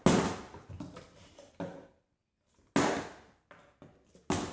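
Partly filled plastic water bottles flipped and landing on a hardwood floor: three sharp knocks, the first just after the start, then about three seconds in and again about four and a half seconds in.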